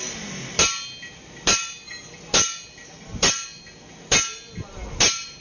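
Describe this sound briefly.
Sledgehammer blows on a steel truck leaf-spring leaf on an anvil, some landing on a handled set tool held against the leaf.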